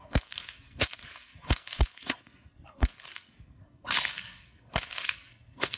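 4.5-foot 550 paracord stock whip being cracked one-handed, about ten sharp cracks at an uneven pace, with swishing of the thong through the air between them.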